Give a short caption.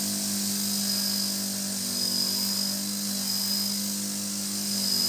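Pedestal bench grinder with a wire wheel running with a steady motor hum, scrubbing small metal camera housing parts held against it, which adds a scratchy high hiss that swells and eases as the parts are pressed in.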